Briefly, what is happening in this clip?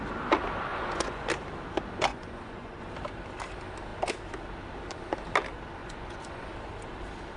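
Sharp clicks and light clinks of camping cookware and a small gas stove being picked up and set down on a small wooden table.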